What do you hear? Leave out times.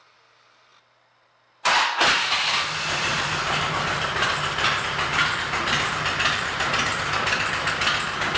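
1999 Harley-Davidson Road King's Twin Cam 88 V-twin, fitted with aftermarket pipes. A click as the ignition is switched on and a short quiet pause.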